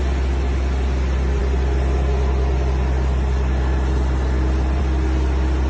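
Wheel loader's diesel engine running steadily with a deep low drone, heard from on board the machine as it moves through floodwater.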